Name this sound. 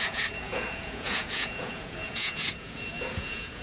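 aerosol spray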